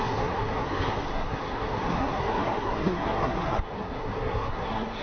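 Train running along the track, a steady rumble and rattle of wheels on the rails heard from aboard the moving train.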